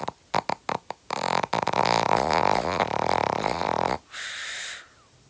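Shih tzu snoring in its sleep: a few short snorts, then a long, loud fluttering snore lasting about three seconds, followed by a softer breathy exhale.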